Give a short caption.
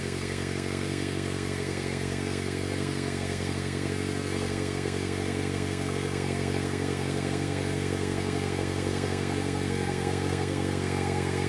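Mazda MX-5 ND 2.0-litre inline-four cold-starting through a GReddy Supreme SP axle-back exhaust.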